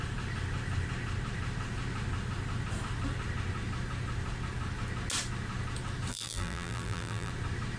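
Spring-loaded desoldering pump (solder sucker) snapping as it sucks molten solder off the joints of burnt capacitors on a gauge circuit board. There is one sharp snap about five seconds in, then another sharp click and a fainter one a second later, over a steady low hum.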